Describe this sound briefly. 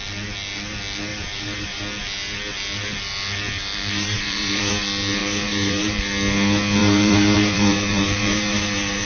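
Electric hair clippers buzzing while trimming hair.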